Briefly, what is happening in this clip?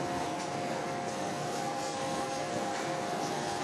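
Automatic roll-to-sheet A4 paper slitting and cross-cutting machine running: a steady mechanical hum with a few steady tones in it, and faint regular clicks over the top.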